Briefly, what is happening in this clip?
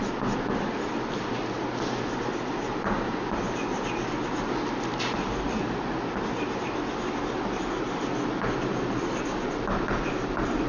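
Chalk writing on a chalkboard: scattered sharp taps and scratches of the chalk as words are written out, over a steady background hiss.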